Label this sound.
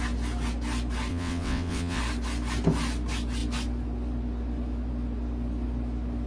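paintbrush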